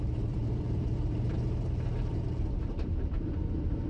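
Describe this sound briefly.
Cammed 351 Windsor V8 with forward-facing headers, heard loud from inside the Fox-body Mustang's cabin while cruising at a steady pace.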